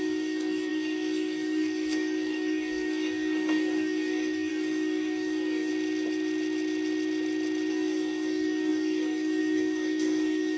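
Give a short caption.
Hammond E112 organ holding a steady sustained chord while its vibrato scanner is worked on, with a few light clicks of the screwdriver against the scanner rotor.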